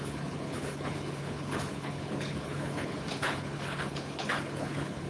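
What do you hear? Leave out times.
Indesit IDC8T3 condenser tumble dryer running with a steady motor and fan hum while the drum turns.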